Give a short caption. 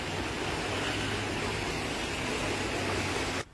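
Steady rushing and swishing of floodwater churned by vehicles wading through a flooded street.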